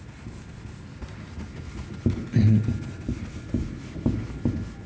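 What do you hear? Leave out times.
Whiteboard duster rubbed across a whiteboard, wiping off marker writing.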